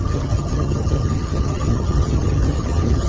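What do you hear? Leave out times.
Steady low hum and hiss with a faint high whine from a stainless steel pot of water heating on the hob, not yet at the boil.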